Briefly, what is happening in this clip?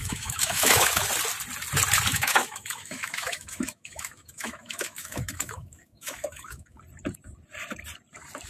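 Shallow water splashing and sloshing as a person wades and scoops with a hand net and bare hands. The splashes come irregularly.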